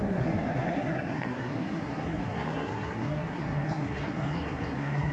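Steady hum of a Class 350 electric multiple-unit train at a station platform, over general platform background noise.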